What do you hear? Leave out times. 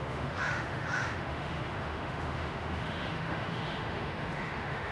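Crows cawing in the trees.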